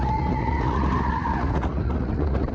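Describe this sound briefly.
Riders screaming on a launched roller coaster at speed over heavy wind rush on the microphone.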